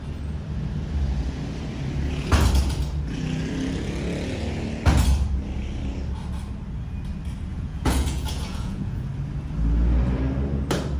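Strikes landing on a heavy punching bag: a sharp thud every two to three seconds, about six in all, over a steady low hum.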